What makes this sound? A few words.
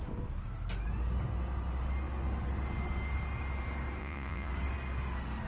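wheel loader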